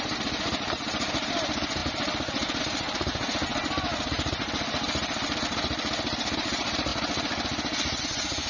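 Homemade engine-driven circular saw bench running steadily, its blade ripping teak boards lengthwise into rafters. The motor's fast, even pulsing runs under the hiss of the blade in the wood.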